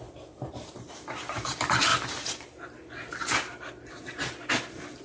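Two dogs play-wrestling, giving a run of short, irregular bursts of breath and scuffling, the loudest about one and a half seconds in.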